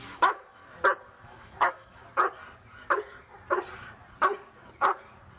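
Young German shepherd barking repeatedly at a protection decoy, nine sharp barks at an even pace of about one every two-thirds of a second.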